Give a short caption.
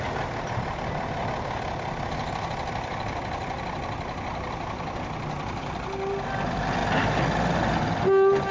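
Sugar cane railway diesel locomotive running steadily, hauling a rake of cane bins. Late on its horn gives two short toots.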